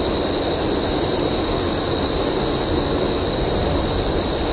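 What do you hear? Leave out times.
Steady high-pitched chorus of late-summer insects, such as crickets, holding one bright high pitch with a fainter lower tone beneath it, over a faint low rumble.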